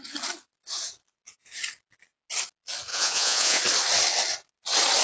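Thin plastic bag rustling and crinkling in short bursts as it is spread open and handled to pack culantro bundles, with one longer stretch of rustling in the middle.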